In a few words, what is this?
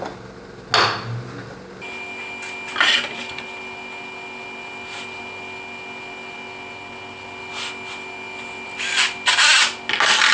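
cordless drill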